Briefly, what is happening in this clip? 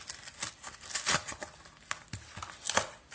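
Sticky packing tape being picked at and torn off a cardboard parcel: irregular crackles and rips with rustling of the packaging.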